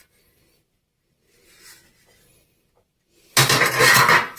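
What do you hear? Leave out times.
Galvanized sheet-steel cable trunking clattering and scraping as it is laid down on a concrete floor across other lengths of trunking.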